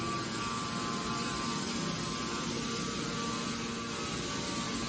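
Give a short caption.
Hydraulic metal baler's pump unit running.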